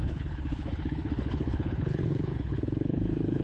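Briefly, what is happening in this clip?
Dirt bike engine heard up close from the bike being ridden, its revs rising and falling as it works along a rough dirt trail.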